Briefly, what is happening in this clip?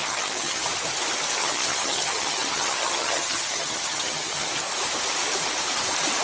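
Water flowing steadily like a stream.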